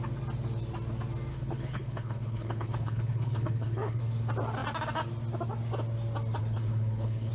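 Chickens clucking, with a burst of calls about four to five seconds in, over a steady low mechanical hum.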